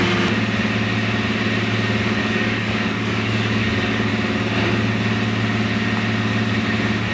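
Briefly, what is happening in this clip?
Steady mechanical hum with an even, unchanging pitch, like a motor or blower running.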